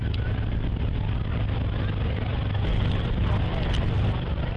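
A Supermarine Spitfire's V12 piston engine running with a steady low drone as the fighter flies overhead, with people talking faintly underneath.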